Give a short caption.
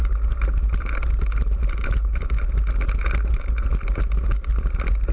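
Steady low rumble of wind buffeting and jostling on an action camera carried quickly along a rough gravel track.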